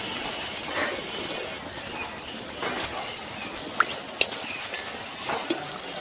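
Tel pitha batter of rice flour and jaggery deep-frying in hot oil in a clay kadai: a crackling sizzle that gradually dies down, with a few sharp pops.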